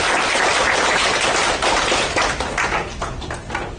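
Audience applause: many hands clapping together, dense at first, thinning to scattered separate claps near the end.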